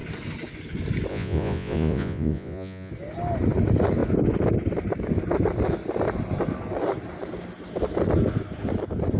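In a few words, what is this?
wind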